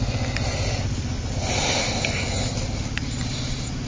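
A soft, breathy exhale about one and a half seconds in, over a faint steady low hum and a few light clicks.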